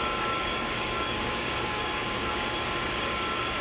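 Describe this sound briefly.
Battery-powered electric stacker's lift motor and hydraulic pump running with a steady hum.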